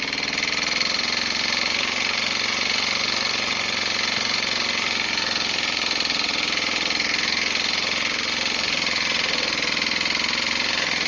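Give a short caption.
Briggs & Stratton single-cylinder four-stroke engine of a 40-year-old Hayterette rotary lawnmower running steadily.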